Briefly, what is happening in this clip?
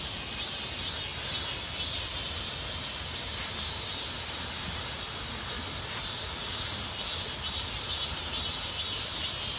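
Cicadas buzzing in a steady, high, pulsing chorus.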